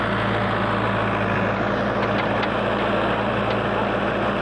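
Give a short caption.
JCB 3DX backhoe loader's diesel engine running steadily.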